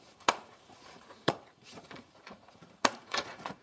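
A hard plastic storage crate being handled: a few sharp plastic knocks and clicks, about three loud ones with smaller taps between, as the crate is set down and its lid latches are snapped open.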